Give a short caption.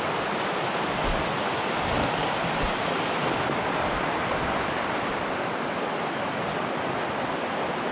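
Steady rush of river water running over rocks, with a few short low thumps on the microphone.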